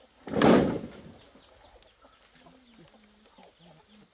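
Bamboo poles dropped onto a pile of cut bamboo: one loud crash about half a second in that dies away within a second.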